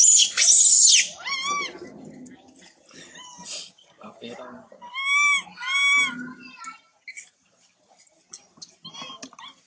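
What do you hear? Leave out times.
Infant long-tailed macaque crying in distress.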